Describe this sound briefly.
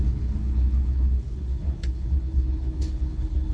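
Scania CN270UB city bus engine idling with a steady low rumble in the cab.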